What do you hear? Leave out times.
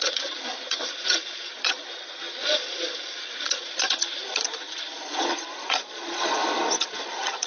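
Sharp, irregular clinks and taps of a metal fork and spoon against a ceramic plate while a salad is assembled and tossed.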